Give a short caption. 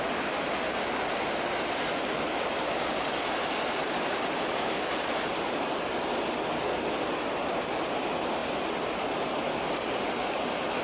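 Steady rushing noise of wind and the ship's churning wake water on the deck of a moving container ship, with no tones or knocks.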